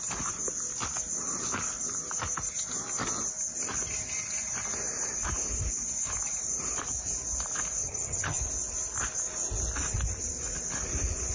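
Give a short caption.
Steady, dense chorus of insects trilling in a rapid high-pitched pulse, with scattered light clicks and a few low thumps.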